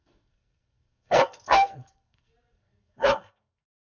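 A dog barking: two quick barks about one and a half seconds in, then a single bark near the end.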